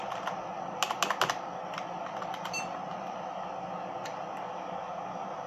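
Keys pressed on a computer keyboard: a quick cluster of clicks about a half to one seconds in and a few single presses elsewhere, over the steady whir of the running computer. The presses come as the Award BIOS boot screen offers 'Press DEL to enter SETUP', and the CMOS setup menu follows.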